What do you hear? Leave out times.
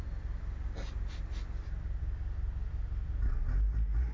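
Mitsubishi Space Wagon engine running and being revved up and down several times.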